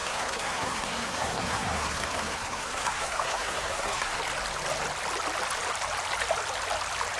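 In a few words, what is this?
stream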